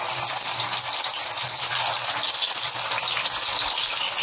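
Masala-coated trevally (paarai) fish pieces deep-frying in hot oil, freshly added: a steady sizzle of bubbling oil with fine crackling.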